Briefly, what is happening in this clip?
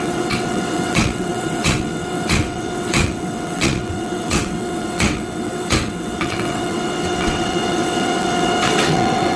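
Hand hammer striking hot steel on an anvil.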